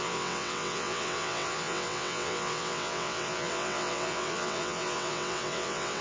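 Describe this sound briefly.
Sawmill band saw running steadily while it saws a hard teak beam fed on its carriage.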